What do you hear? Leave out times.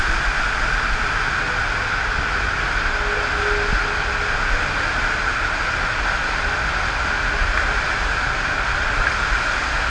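Steady rush of water pouring along a water-coaster tube under the rider's raft.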